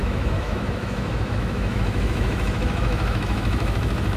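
A heavy engine idling steadily, a low, even drone.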